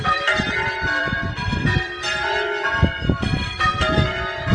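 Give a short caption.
Change ringing on a light ring of five church bells (tenor about 5 cwt in C#, cast by Mears and Stainbank in 1909), heard from outside the tower: the bells strike one after another in a steady rolling sequence.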